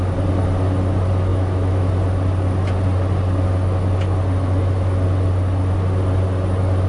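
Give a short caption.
Cessna 208 Caravan's PT6A turboprop engine and propeller droning steadily at takeoff power, heard from inside the cockpit as the aircraft lifts off and climbs out.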